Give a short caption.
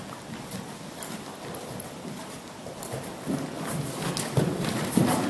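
Hoofbeats of a horse trotting on the sand footing of an indoor arena, a steady run of dull thuds.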